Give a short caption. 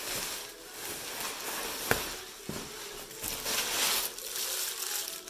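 Cardboard shipping box being opened and handled: rustling and crinkling of cardboard and packing.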